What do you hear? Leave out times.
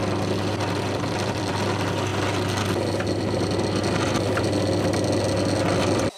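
Electric drill boring through clamped MDF blocks.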